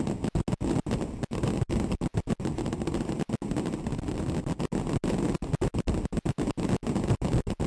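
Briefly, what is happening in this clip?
Aerial fireworks going off in a rapid barrage of bangs and crackles.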